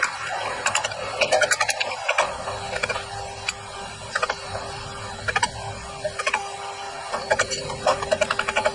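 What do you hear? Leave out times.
Handwork on a wooden drill handle clamped in a bench vise.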